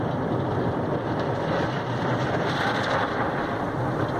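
Automatic car wash rinse water spraying onto the car's windshield and body, heard from inside the cabin as a steady rush of water that swells a little past the middle.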